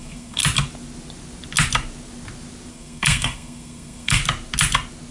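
Computer keyboard keys tapped in short scattered groups, single clicks and small clusters with pauses of about a second between them, a few keystrokes at a time while code is edited.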